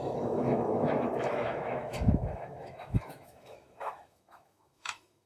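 Vertical sliding chalkboard panels being pushed along their tracks: a rumbling slide of about two and a half seconds that ends in two heavy thuds as the boards stop. A few lighter knocks follow.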